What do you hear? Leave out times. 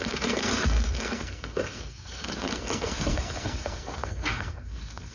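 Thin foam packing sheet and cardboard box rustling and crinkling as a computer monitor is unwrapped by hand.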